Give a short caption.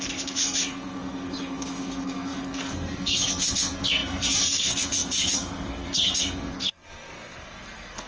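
Rooster squawking and scuffling with a dog.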